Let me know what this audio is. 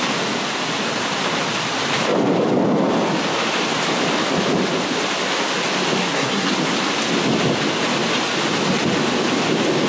Rain and thunder.